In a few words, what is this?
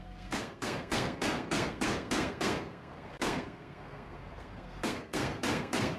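naval gun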